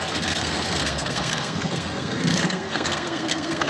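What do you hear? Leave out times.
Snail-ride car running along its rail track: the loud, continuous rattle of its wheels on the rails.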